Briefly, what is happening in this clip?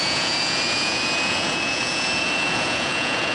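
Blackburn Buccaneer's Rolls-Royce Spey jet engines running loud and steady, with a high whine over the roar.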